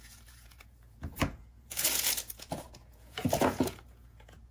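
Trading cards being gathered up and slid across a cloth playmat: a few short bursts of rustling and crinkling handling noise, loudest about three and a half seconds in, with a small click near the end.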